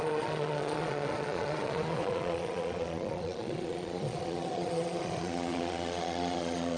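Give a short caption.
Lotus 88 Formula One car's Cosworth DFV V8 firing up and revving hard in quick, very loud blips, which the caption calls one of the loudest things ever heard.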